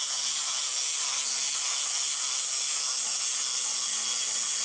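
The clockwork motor of a Chuck E. Cheese wind-up toy whirring as the toy walks: a steady, high buzz.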